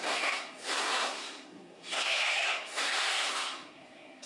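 Steel trowel scraping across a concrete floor as tile adhesive is spread and combed, in about five long strokes, the loudest about halfway through.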